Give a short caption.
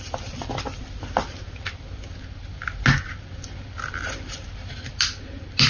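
Plastic parts of a Mercedes-Benz key fob housing clicking and tapping as they are handled and worked apart or fitted together. Scattered sharp clicks.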